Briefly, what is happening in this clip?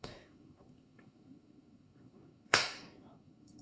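A person's hands clapping and slapping together as they sign, a few sharp smacks at uneven intervals.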